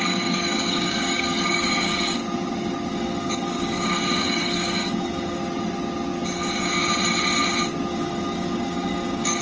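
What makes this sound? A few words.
bench grinder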